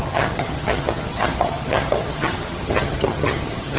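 A person chewing pieces of a super-hot chili pepper with the mouth closed: faint, irregular mouth clicks, about three or four a second.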